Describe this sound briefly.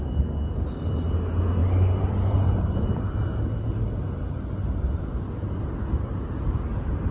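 Road traffic noise along a busy city street: a steady wash of passing cars.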